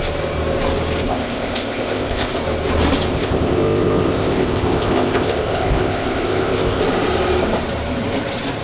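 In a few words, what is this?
bus engine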